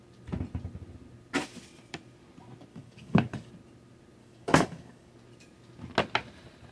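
A scattering of short knocks and clicks, about seven in all, as kitchen items are handled and set down on a countertop. The loudest come about three and four and a half seconds in.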